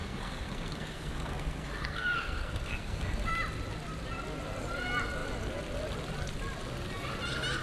paris, rue brisemiche, stravinsky fountain
the famous jean tinguely - stravinsky fountain recorded in october 2009, unfortunalely half of the fountain objects are not working any more. in the background skater and tourist crowd
international cityscapes - social ambiences and topographic field recordings